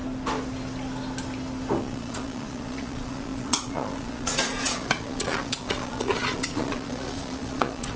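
Rolled fish cakes frying in a tray of hot oil while metal tongs clack against the fryer, turning them. The clatters come thick from about three and a half seconds in, over a steady hum.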